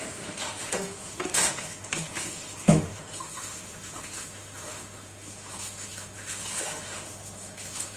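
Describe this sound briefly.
Tap water running into a stainless steel sink while plates are washed by hand, with a few sharp clinks of dishes against the sink and each other.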